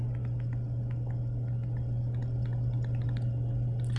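Steady low electrical hum with a fainter steady higher tone, and faint, scattered light clicks and taps.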